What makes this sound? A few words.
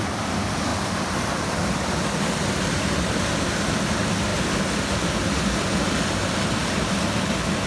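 river rapids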